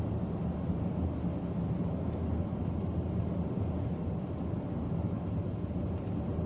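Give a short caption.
Steady low rumble of tyres and engine heard from inside a moving car's cabin.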